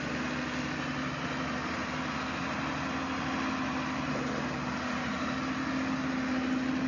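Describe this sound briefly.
New Holland TM140 tractor's diesel engine running steadily under load, driving a Shelbourne hedge trimmer, with a constant hum and a steady whirring rush from the cutting head.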